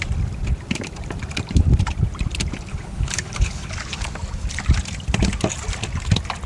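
Scattered light knocks and taps on a small wooden fishing boat, with low rumbling thumps of wind on the microphone.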